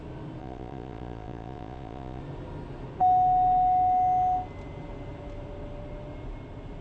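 TBM 960's Pratt & Whitney PT6E-66XT turboprop spooling up during engine start, heard inside the cockpit: a steady whine with slowly rising tones. The start is a good one. About three and a half seconds in, a loud steady single-pitch tone sounds for about a second and a half.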